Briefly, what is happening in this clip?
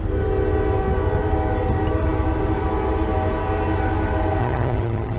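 Train horn sounding a long blast, a longer one, a short one.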